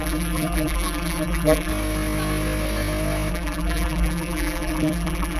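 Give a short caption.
Steady mechanical hum with a low rumble from an earthquake simulation truck's machinery while its room is shaking, holding a few fixed tones without change.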